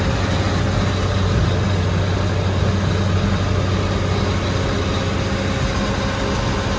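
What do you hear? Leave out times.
Choppy short bursts of hissing noise broken by dead silence.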